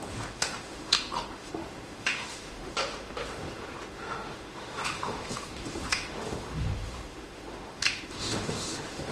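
Eating by hand: fingers squishing and mixing rice and chicken curry in a wooden bowl and pulling at the chicken, with wet chewing and mouth clicks, heard as an irregular string of sharp clicks.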